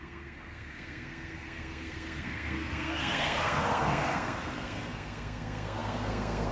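A road vehicle passing by. Its noise swells to a peak about three and a half seconds in and then fades.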